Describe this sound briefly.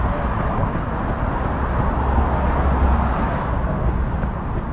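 Steady rushing noise of wind and road traffic on an open bridge, picked up by a runner's moving camera.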